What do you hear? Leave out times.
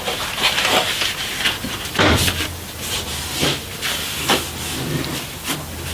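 A hand-held pad rubbing and wiping over primed car body sheet metal in an engine bay.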